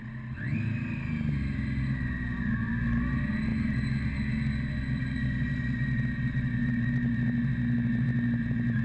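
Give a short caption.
Motorcycle engine heard from onboard at low road speed, with a few short throttle blips.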